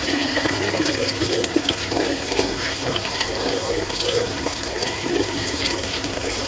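Water pouring from a spout into the koi pond, a steady splashing.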